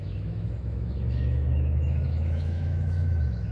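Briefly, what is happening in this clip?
Outdoor ambience.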